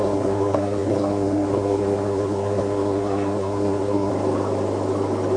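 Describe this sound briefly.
Steady low hum of an aquarium pump with the rushing of circulating water, and a few faint ticks.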